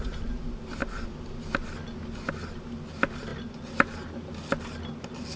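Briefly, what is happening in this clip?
Kitchen knife slicing a red onion on a wooden cutting board.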